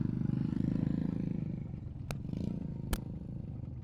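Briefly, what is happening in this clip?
ATV engine running under way over dirt and gravel, with sharp knocks and rattles from bumps.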